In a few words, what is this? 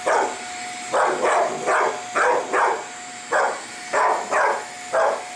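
dog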